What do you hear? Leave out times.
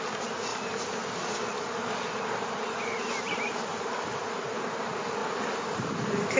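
Honey bees humming steadily from an opened hive, the massed buzz of many bees.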